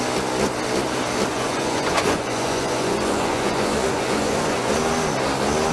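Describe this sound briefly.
420cc Predator single-cylinder four-stroke petrol engine running on an amphibious ATV boat driving across grass, its pitch rising and falling as the throttle changes.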